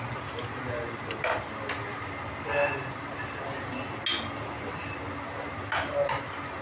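Metal spoon clinking against a glass bowl and a serving glass while scooping soft fruit trifle: about five short, sharp clinks spread out over near silence.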